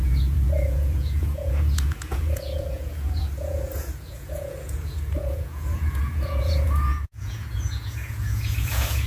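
A dove cooing: a run of about eight short, falling coos, evenly spaced, with faint chirps of small birds and a steady low rumble underneath.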